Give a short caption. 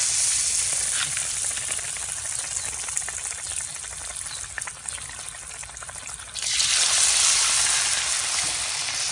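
Batter-coated banana pieces deep-frying in hot oil in a wok, a dense sizzle.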